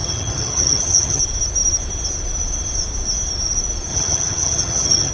觀音區中興路, Taoyuan City - Insects sound
Insects, Traffic sound, Late night street, Binaural recordings, Sony PCM D100+ Soundman OKM II